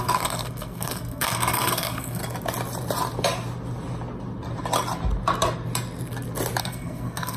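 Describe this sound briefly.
Small metal Pokémon card mini tins being handled and opened: irregular clinks and taps of the tins, with crinkling of their plastic wrap, over a low steady hum.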